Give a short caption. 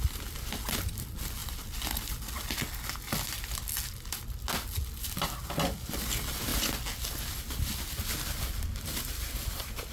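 Plastic bubble wrap crinkling and tearing as it is pulled open by hand, with irregular sharp crackles.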